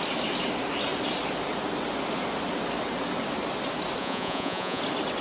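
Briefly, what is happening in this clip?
Outdoor forest ambience.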